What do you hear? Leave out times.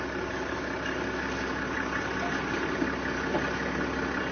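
Safari game-drive vehicle's engine idling steadily, a low, even hum.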